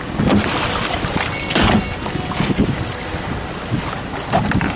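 Wind buffeting the microphone and water sloshing around the hulls of a small Hobie sailing trimaran, with several knocks and clatters of gear being handled in the cockpit.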